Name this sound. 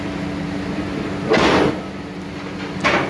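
knock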